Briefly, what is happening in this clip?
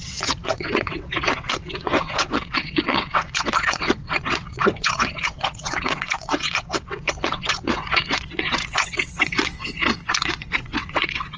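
Close-miked chewing of soy-sauce-marinated shrimp with rice: wet mouth sounds and many small crackling clicks.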